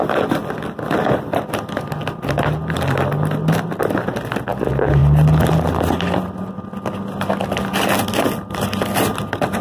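A DVD case and its packaging being handled and opened: irregular crinkling and rustling with scattered clicks.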